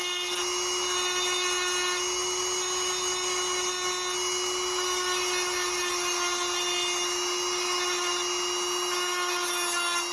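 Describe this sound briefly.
Handheld rotary tool running at a steady high speed, a steady whine, its small bit grinding against the steel of a small knife blade being shaped.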